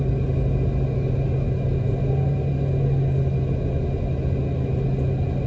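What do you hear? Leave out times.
City transit bus's diesel engine heard from inside the passenger cabin, a steady low drone.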